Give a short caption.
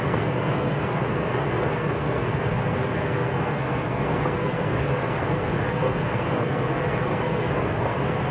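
Steady mechanical hum and hiss from a running machine, with a low drone and a fainter higher tone, holding level without change.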